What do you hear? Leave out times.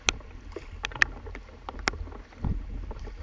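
Paddle strokes and splashing from a two-person kayak running broken water over a small step in the river, over the steady rush of the current.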